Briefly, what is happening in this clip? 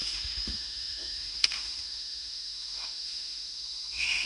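Steady high-pitched drone of insects calling.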